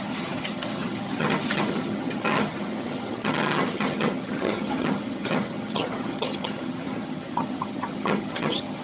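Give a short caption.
Plastic sheeting crinkling and rustling under a bath towel as bare feet step onto it and shift their weight, pressing down on a freshly formed sheet of handmade paper. Scattered small clicks and taps.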